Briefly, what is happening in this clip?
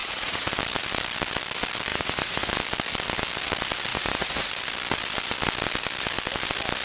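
Steady hiss with faint crackling, unchanging in level throughout.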